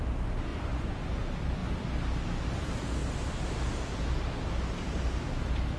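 Hurricane wind and driving rain, a steady rushing hiss over a low, fluttering rumble of wind buffeting the microphone. The hiss swells briefly about two and a half seconds in.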